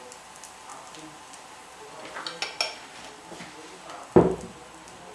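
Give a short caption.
Butter sizzling and crackling in a frying pan around freshly poured pancake batter.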